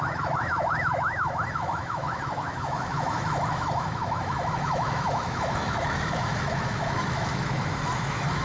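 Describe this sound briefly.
Several vehicle sirens sounding at once in fast up-and-down sweeps over the low rumble of slow-moving traffic.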